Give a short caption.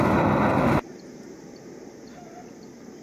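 Steady loud roar of a camping stove burner heating a pot of liquid.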